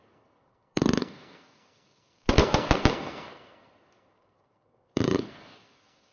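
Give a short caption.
A 36-shot 500 g consumer fireworks cake (Hall of Fame) firing in volleys: a single thump.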